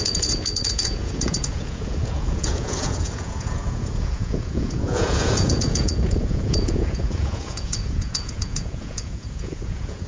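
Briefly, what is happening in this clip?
Wind buffeting the microphone as a steady low rumble, broken several times by bursts of small metallic clicks and clinks.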